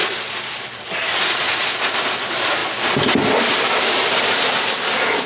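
Thin plastic shopping bag rustling and crinkling as it is handled, with a short bump about halfway through.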